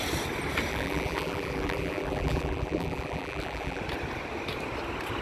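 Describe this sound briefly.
Roadside traffic passing, with wind rumbling on the microphone and indistinct voices at times.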